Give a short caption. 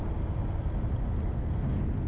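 Steady wind rush buffeting the microphone, mixed with road noise, from a bike riding along a paved road.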